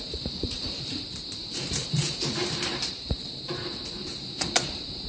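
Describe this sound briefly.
Kittens scrambling and pawing at a feather wand toy on a nubby fabric mat: scattered soft taps, scuffs and rustles, with a few sharper clicks, over a faint steady high hiss.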